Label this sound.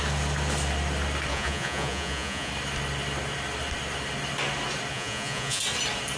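machine rumble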